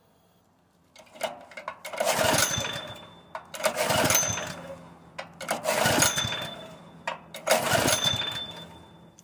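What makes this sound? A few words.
engine pull-start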